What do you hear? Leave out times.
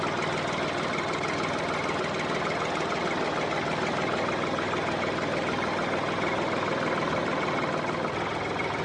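Tractor engine running steadily without revving.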